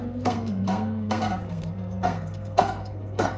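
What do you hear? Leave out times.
Eating sounds at a table over a steady low hum.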